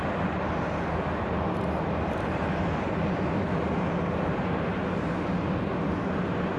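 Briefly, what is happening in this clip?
Antonov An-70's four D-27 propfan engines, each with contra-rotating propellers, running steadily at taxi power. The sound is loud and even, with several low steady tones from the propeller blades.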